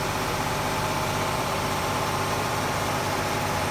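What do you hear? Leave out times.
Diesel engine of a semi tractor idling steadily after a restart.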